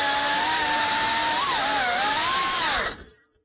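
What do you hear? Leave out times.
Brushless motors and propellers of a GEPRC Cinelog 35 cinewhoop FPV drone running hard with a loud whine, pitch wavering with the throttle, heard close up from the drone's onboard camera.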